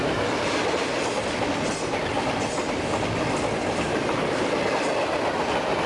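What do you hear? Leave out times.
BNSF double-stack container train's well cars rolling past close by: a steady, loud rumble of steel wheels on rail, with a continuous run of clicks and clatter.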